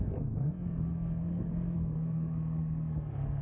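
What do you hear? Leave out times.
Yamaha MT motorcycle engine and exhaust running on the move.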